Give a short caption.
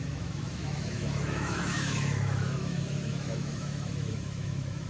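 A motor vehicle passing by.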